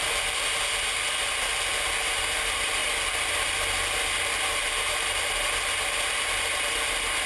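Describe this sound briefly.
Yamaha Ténéré motorcycle engine running at a steady cruising speed, with wind rushing over a helmet-mounted camera.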